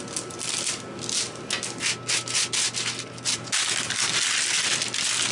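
Baking paper crinkling and rustling under gloved hands in short bursts, then a louder, continuous crinkling from about three and a half seconds in as the paper is gathered up around the dough.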